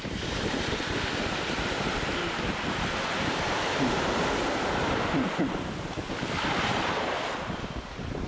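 Wind buffeting the microphone over a steady wash of surf.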